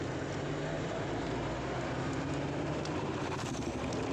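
Engine and road noise of a jeep-type vehicle driving along a paved road, heard from on board: a steady engine hum under rushing noise, with a brief louder flurry about three and a half seconds in.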